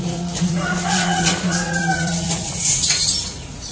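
A chicken clucking in short pitched calls over a steady low hum.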